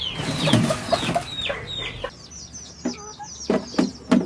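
Repeated short, high chirping calls, each falling in pitch, over a rustling noise in the first half. A few sharp knocks near the end.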